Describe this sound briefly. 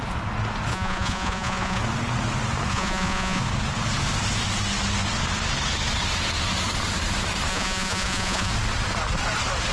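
Snowy city street ambience heard while walking: a steady low rumble of wind on the microphone under a haze of traffic noise.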